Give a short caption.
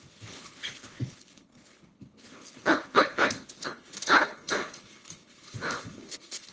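A dog playing roughly with a plush toy.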